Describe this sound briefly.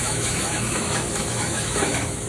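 A whisk stirring butter and flour into a roux in a nonstick frying pan, with small taps and scrapes against the pan and a steady low sizzle from the hot butter.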